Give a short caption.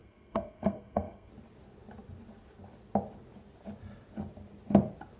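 Small screwdriver turning screws out of a Dali Katch G2 speaker's plastic back plate: a long run of small clicks and scrapes, with knocks of the tool and the speaker on a wooden tabletop.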